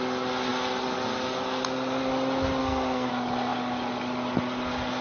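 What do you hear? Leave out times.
Distant drone of a Dynam Waco RC biplane's electric motor and propeller in flight, a steady hum whose pitch drifts slightly.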